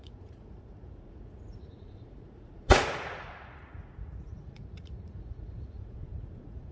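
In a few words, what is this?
revolver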